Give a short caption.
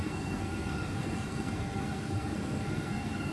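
Steady cabin noise inside a Boeing 767-400ER on approach: a dense jet-engine and airflow rumble, with a few steady whining tones above it.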